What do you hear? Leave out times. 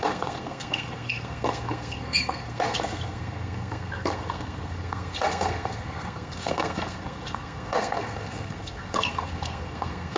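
Tennis rally on a hard court.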